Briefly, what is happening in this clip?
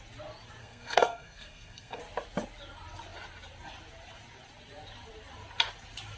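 Scattered sharp clinks and knocks as a small hand tool and hands work on a 15-inch speaker driver during a recone, over a low steady hum.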